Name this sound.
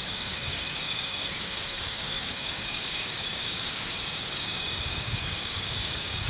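insect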